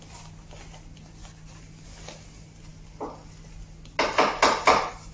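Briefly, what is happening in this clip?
Hand-lever paper briquette press being loaded with sawdust mix and worked: two spells of rapid, light metallic clattering and knocking, with odd single clicks between.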